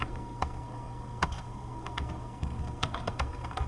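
Typing on a computer keyboard: scattered key clicks at an irregular, unhurried pace.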